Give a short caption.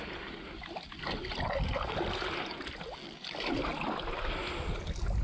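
Canoe paddles dipping and pulling through calm water, with irregular splashes and a few sharp knocks of a paddle against the canoe. A low rumble of wind on the microphone runs underneath.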